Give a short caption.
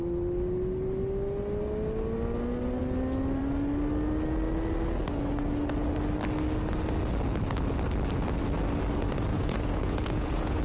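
Kawasaki Z900 inline-four motorcycle engine accelerating hard.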